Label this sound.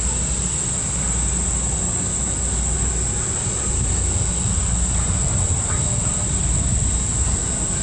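steam locomotive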